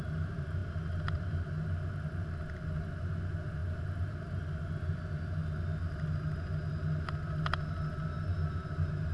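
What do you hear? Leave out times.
Steady low rumble of airflow and engines inside an Airbus A330-200's cockpit on final approach, with a couple of faint clicks.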